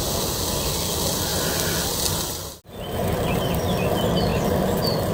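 Chopped vegetables and beaten egg sizzling faintly in a hinged double frying pan. The sizzle cuts out for a moment about two and a half seconds in, then carries on.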